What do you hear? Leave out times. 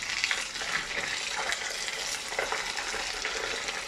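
Cornflour-coated chicken pieces deep-frying in hot oil.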